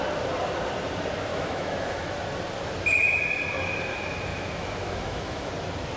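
Referee's whistle: one sharp blast about halfway through, starting suddenly and trailing off over a second or so, signalling the restart of the bout at the start of the second period. Steady arena crowd hubbub runs underneath.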